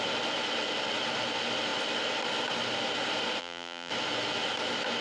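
Mood-light push button on top of a small plastic ceramic space heater clicking, pressed three times about two and a half seconds apart, each press a quick double click, as the light steps through its colours. A steady hiss runs underneath.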